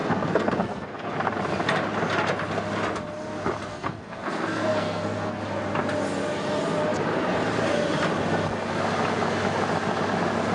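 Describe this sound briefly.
Tracked hydraulic excavators working: steady diesel engine and hydraulic running with a constant mechanical rattle, easing briefly a few times.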